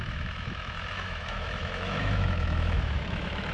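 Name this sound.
SUV engine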